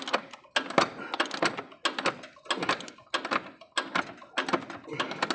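Hand socket ratchet clicking in quick, irregular runs of strokes as a mount bolt is turned.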